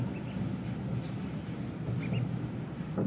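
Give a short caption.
Baby chicks peeping: short, high, rising chirps in small groups of two or three. Underneath runs a steady low rumble, and there are two dull thumps.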